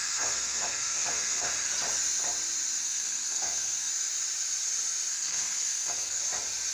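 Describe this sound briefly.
Compressed air hissing steadily and loudly at the forming machine's mould.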